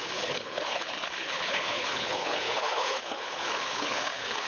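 Skateboard wheels rolling on a concrete bowl's walls: a steady rolling rumble that rises and falls slightly, with faint voices of onlookers underneath.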